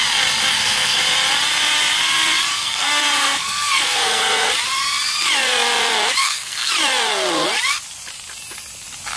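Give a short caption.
Handheld electric drill boring into a wooden branch, its motor whine sagging in pitch and recovering several times as the bit bites.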